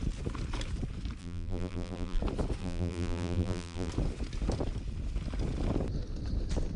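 Mountain bike riding fast down a rough dirt trail: a steady low wind rumble on the camera's microphone, with tyres rolling over dirt and the bike rattling and clattering over bumps and roots.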